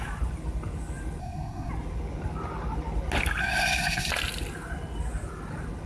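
A thrown rock hits a shallow muddy pool about three seconds in with a sharp smack, followed by about a second of splashing as the water falls back.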